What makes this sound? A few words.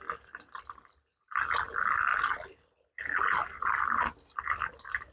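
fuel pouring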